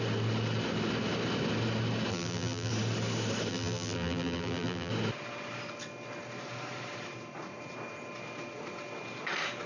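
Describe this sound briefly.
A leather sanding machine's spinning abrasive drum running.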